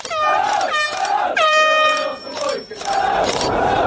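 A train horn sounds three blasts, the third the longest, then a train runs with a steady rumble.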